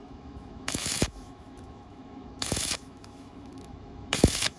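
Stick-welding arc crackling in three short bursts about a second and a half apart, the electrode's arc struck and broken again and again to fill a gap in thin square tubing, over a steady low hum.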